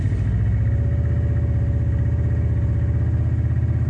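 Subaru Impreza STI flat-four boxer engine running steadily just after start-up, a loud, even low pulsing with the tachometer near 2,000 rpm.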